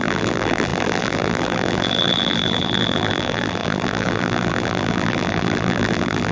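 Tamiya Mini 4WD cars running on a multi-lane plastic track: a steady, dense whirring and rattling of their small electric motors and rollers. A high steady whine rises above it about one and a half seconds in and lasts nearly two seconds.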